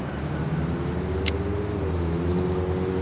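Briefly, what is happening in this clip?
A motor engine humming low and steady.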